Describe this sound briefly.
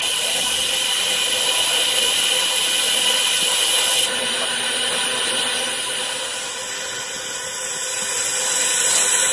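100 W MOPA fiber laser engraving aluminum: a steady high-pitched hiss overlaid with thin whining tones.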